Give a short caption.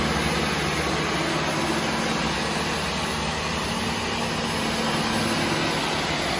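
Dyson V15 Detect cordless stick vacuum running steadily, its Laser Slim Fluffy cleaner head pushed across a hard floor.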